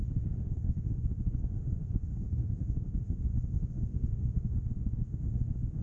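Steady low rumble of background room noise, with a faint steady high whine above it.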